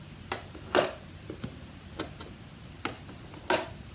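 Small letter tiles being picked up and set down on a metal baking tray: a series of light clicks and taps, about six in all, with the two sharpest about a second in and near the end.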